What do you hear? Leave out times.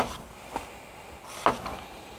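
Chef's knife chopping onion on a wooden cutting board.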